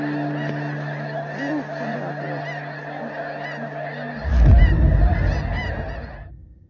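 A large flock of snow geese calling overhead in a dense, continuous chorus of short honks. About four and a half seconds in, a deep boom cuts in, and the sound then fades out.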